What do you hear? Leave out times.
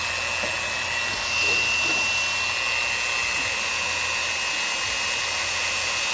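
Angle grinder fitted with a core bit boring dry into a granite countertop, running with a steady high whine and grinding.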